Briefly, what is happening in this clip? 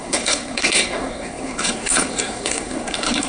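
Irregular metal clinks and knocks from aluminium linkage bars and bolts being handled and fitted onto a plywood clamp mechanism, some with a short metallic ring.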